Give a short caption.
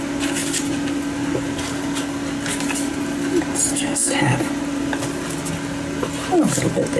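Paper being handled and slid on a cutting mat.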